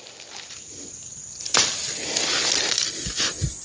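Dry undergrowth and fern stems being pushed through: one sharp snap a little under halfway through, then a few lighter cracks and rustles.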